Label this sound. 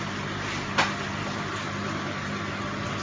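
aquarium pump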